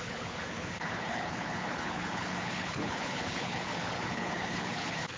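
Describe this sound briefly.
Vehicle engines running steadily under a wide hiss of traffic through water on a flooded road.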